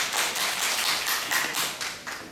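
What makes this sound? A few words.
applause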